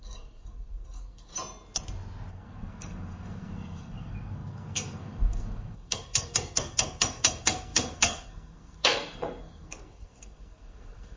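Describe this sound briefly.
Small metal clicks and scrapes as metal rose petals are worked with pliers against an anvil.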